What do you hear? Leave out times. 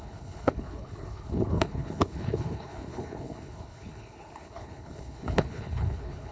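Aerial fireworks going off.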